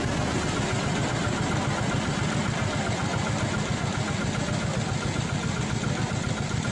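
An engine idling steadily: a fast, even low pulsing under a constant noise.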